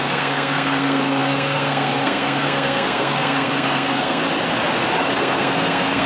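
Six-wheel dump truck's engine running at a steady speed while its hydraulic hoist tips the bed, with soil and rock spilling out onto the ground.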